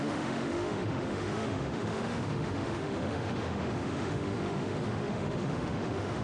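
2005 Suzuki DRZ400SM's single-cylinder four-stroke engine running under way, its note rising and falling, then holding steady, over a steady rush of wind.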